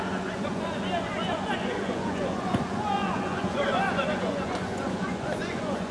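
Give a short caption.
Players and spectators shouting and calling out during a mini-football match, scattered short shouts over a steady background noise.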